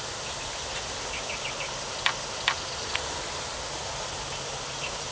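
Steady outdoor hiss with a few sharp clicks and faint short chirps.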